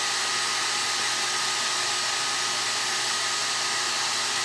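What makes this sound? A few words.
angle grinder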